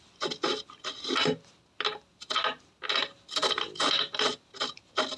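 Short, irregular metallic clicks and scrapes, about two a second, from the Suzuki RG250 Gamma's swingarm pivot bushing being worked back and forth by hand in its housing as it frees up.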